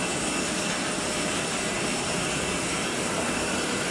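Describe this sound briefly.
Jet aircraft engines running, a steady rushing noise with a thin high whine.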